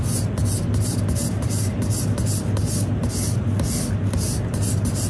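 Soft graphite pencil scratching across sketchbook paper in quick back-and-forth shading strokes, about four a second, building up shadows in drawn hair.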